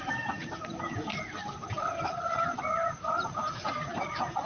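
Chickens clucking over and over, a little louder near the end, with a steady high-pitched drone in the background.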